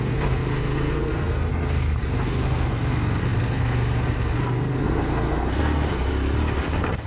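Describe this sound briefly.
Yamaha Ténéré 700 parallel-twin motorcycle engine running while riding off-road, with wind noise on the microphone.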